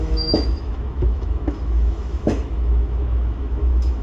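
A few light clicks and taps from small repair tools and phone parts being handled, over a steady low hum.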